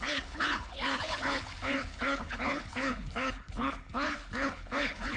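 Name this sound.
duck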